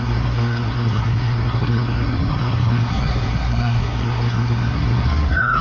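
Steady low mechanical hum under a faint background hiss. Near the end comes a short whistle that falls in pitch.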